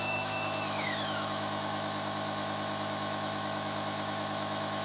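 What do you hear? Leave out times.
Small electric air pump running steadily with a motor hum, inflating a foam-filled self-inflating camping mattress.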